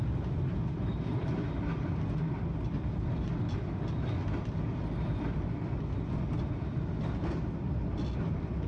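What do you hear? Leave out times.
Blackpool's Western Train heritage illuminated tram (733) running along the promenade tramway, heard from on board its rear saloon car: a steady low rumble of the moving tram with a few faint ticks.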